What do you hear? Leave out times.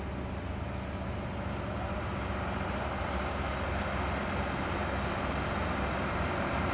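Old Mitsubishi Fuso diesel trucks' engines passing close: the first runs loud.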